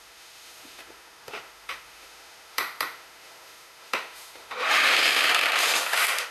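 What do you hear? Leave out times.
Close-up handling sounds of stationery on a paper journal page: a run of clicks, taps and short scratchy strokes.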